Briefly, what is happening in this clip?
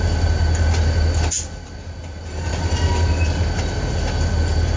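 Freight train's boxcars and hopper cars rolling past at close range: a steady heavy rumble of wheels on rail with scattered clicks as the wheels cross rail joints.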